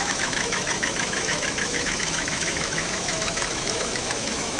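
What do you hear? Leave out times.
LEGO Great Ball Contraption modules running: small electric motors and plastic gears whirring, with steady dense clicking and clattering of plastic balls through the lifts and chutes, over the background chatter of a crowd in a large hall.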